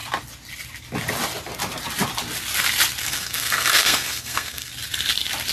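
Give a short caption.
Plastic and cardboard packaging crinkling and rustling as it is handled and pulled open. The sound comes in irregular bursts.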